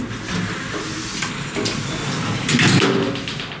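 Elevator's automatic sliding doors running closed, with a knock about three seconds in as they shut.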